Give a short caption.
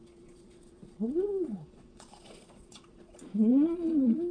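Closed-mouth "mmm" hums of enjoyment through a full mouth while eating.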